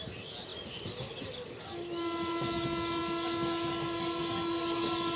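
Moving passenger train's wheels rumbling on the rails, then about two seconds in a train horn sounds one long steady note that lasts nearly four seconds.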